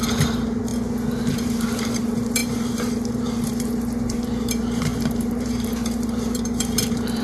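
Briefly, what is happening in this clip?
Hands rubbing and pressing dry seasoning onto a raw pot roast on a plate: scattered soft pats, rustles and light taps against the plate, over a steady low hum.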